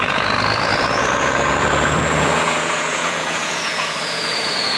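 Siren wailing, its pitch rising for about two seconds and then slowly falling, over the engine of an ex-military six-wheel-drive fire truck driving past. The engine is loudest in the first half and fades after that.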